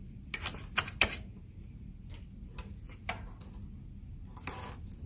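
Light clicks and taps from handling a small circuit board and soldering iron on a silicone work mat: a quick cluster of sharp clicks about half a second in, a few softer taps after, and a short hiss near the end.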